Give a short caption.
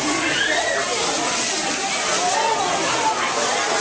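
A crowd of people talking and exclaiming at once, many overlapping voices.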